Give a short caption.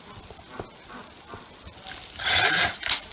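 Cordless drill-driver drilling a small hole: a few light clicks of handling, two brief starts of the motor.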